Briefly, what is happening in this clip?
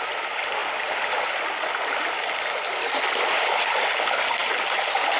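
Shallow river riffles rushing over rocks.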